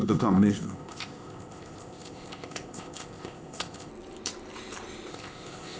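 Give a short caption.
Close-up chewing and wet mouth sounds of a man eating pork-and-beans-topped cheese pizza by hand.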